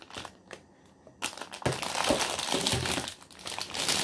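Crinkling of a clear plastic bag holding jigsaw puzzle pieces as it is handled and lifted: a few light crackles at first, then a dense stretch of crinkling from about one and a half seconds in.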